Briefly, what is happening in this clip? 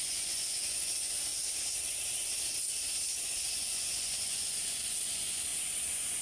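Compressed-air paint spray gun hissing steadily as it lays coats of paint on a car fender.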